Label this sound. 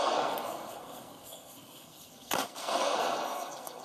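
pistol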